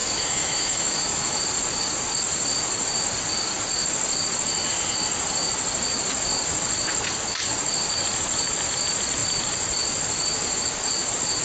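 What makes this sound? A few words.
insect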